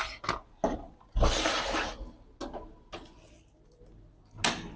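Plastic laptop casing being handled and pried apart: a series of sharp clicks and snaps from the case clips, with a scraping rub lasting under a second about one and a half seconds in and the loudest snap near the end.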